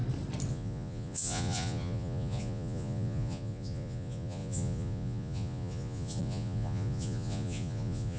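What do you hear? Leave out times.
A person eating rice and curry by hand.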